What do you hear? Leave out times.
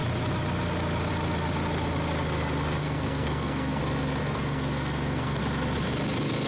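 Royal Enfield Interceptor 650's parallel-twin engine running steadily at low speed, its pitch drifting gently up and down.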